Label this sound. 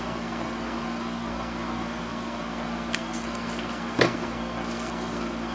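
handling noise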